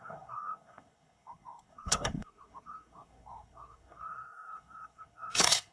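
A person whistling a slow, wandering tune softly, held notes with small slides in pitch. Two short loud rasps cut in, about two seconds in and near the end.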